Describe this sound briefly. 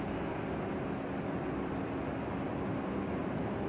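Cabin noise of a 2010 MAN Lion's Classic CNG city bus on the move: engine and drivetrain running with several steady whining tones that fade in and out, which the uploader puts down to the differential, over a constant road and body noise. The uploader also points to noisy, rattling interior parts.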